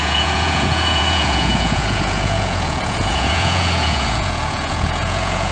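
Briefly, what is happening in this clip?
The Cummins C8.3 six-cylinder turbo diesel of a 1995 Ford L8000 truck running.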